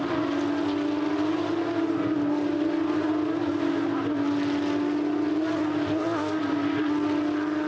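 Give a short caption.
Porsche 911 GT3 Cup race cars' flat-six engines running at high revs, a continuous steady drone with cars passing by.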